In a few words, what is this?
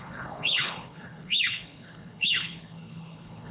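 animal call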